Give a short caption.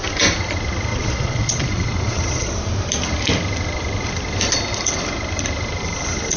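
Irregular light clinks and taps of small metal parts, a hedge trimmer's steel cutting blade and gear housing, being handled and fitted by hand, with a faint steady high-pitched tone in the background.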